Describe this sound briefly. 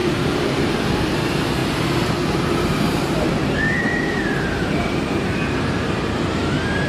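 Steady jet roar of a twin-engine airliner on final approach with its landing gear down.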